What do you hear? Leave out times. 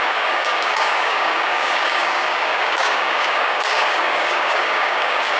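A plastic opening pick prying along the seam of a laptop's aluminium bottom panel: several sharp clicks and taps at irregular intervals.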